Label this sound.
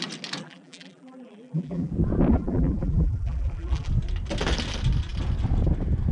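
wind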